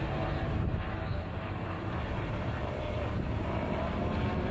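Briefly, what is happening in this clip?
Engines of two racing sidecar outfits running at speed as they go around the track, heard at a distance over a dense, steady noise, the engine note drifting up and down.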